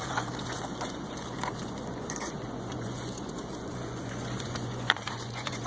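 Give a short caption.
Irregular crackling and crunching of dry grass, pine needles and gravelly ground being disturbed, with scattered sharper clicks, over a low steady hum.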